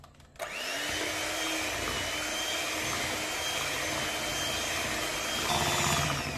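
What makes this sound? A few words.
hand mixer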